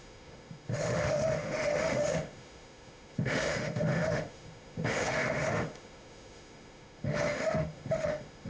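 Felt-tip pen drawing lines on paper laid on a wooden table: about six separate rubbing strokes, each a second or less long, with short pauses between.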